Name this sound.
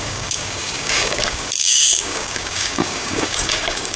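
fishing reel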